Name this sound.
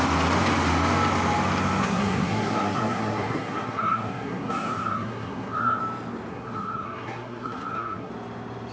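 dump truck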